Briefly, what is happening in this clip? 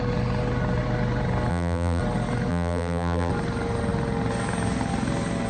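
Navy Panther twin-turbine helicopter running on the ground: a steady turbine whine over the dense low rumble of the rotor.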